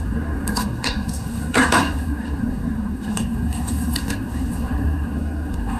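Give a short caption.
Posca paint-marker nib scratching lightly on paper.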